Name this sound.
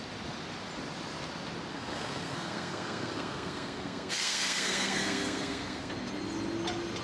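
train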